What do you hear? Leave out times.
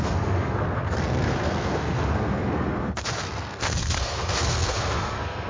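Battle sound of gunfire and artillery fire.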